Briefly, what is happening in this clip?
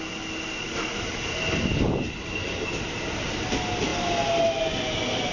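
JR West 223 series 2000-subseries electric train running in alongside the platform.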